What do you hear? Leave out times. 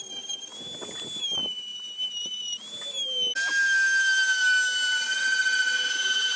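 Dremel rotary tool with a sanding bit whining at high pitch, its note wavering as it grinds the fibreglass edge of a surfboard.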